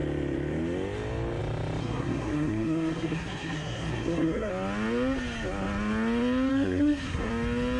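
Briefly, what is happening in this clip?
Yamaha RD350 two-stroke parallel twin accelerating hard through several gears: the engine note climbs and drops back at each shift, over a steady rushing noise.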